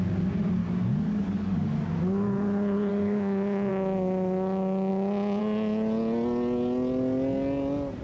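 Off-road race buggy engines running hard as the buggies pass; one engine note is held and climbs slowly in pitch, and a second engine rises to meet it about one and a half seconds in.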